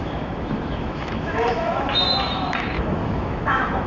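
Football match sounds: players shouting and calling on the pitch, a thud of the ball being kicked, and a brief high steady tone about two seconds in.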